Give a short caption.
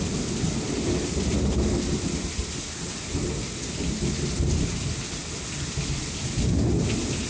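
Heavy rain falling steadily in a thunderstorm.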